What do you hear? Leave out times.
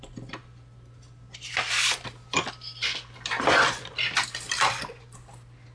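Clattering and rustling of craft supplies being handled: thin metal cutting dies, cardstock and the plates of a die-cutting machine being picked up and laid down. There are scattered light clicks.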